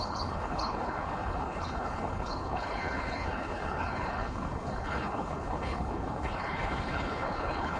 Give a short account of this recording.
Near high-speed railroads, traffic sound, birds sound, Suona, Zoom H6XY